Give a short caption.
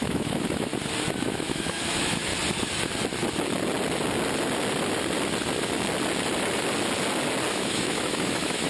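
Drag car running hard, heard from a camera on its hood.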